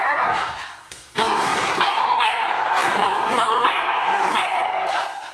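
Dog barking and yipping excitedly in two runs, with a short break about a second in.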